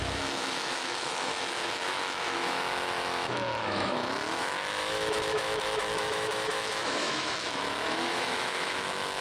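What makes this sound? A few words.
off-road vehicle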